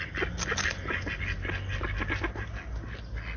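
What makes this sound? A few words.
outdoor ambience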